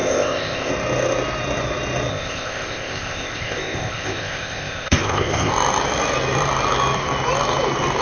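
Electric hand mixer running steadily, its beaters whisking batter in a glass bowl. The sound drops out suddenly for an instant about five seconds in, then carries on.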